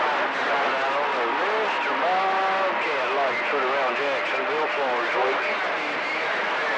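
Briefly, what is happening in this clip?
CB radio receiver on channel 28 picking up skip.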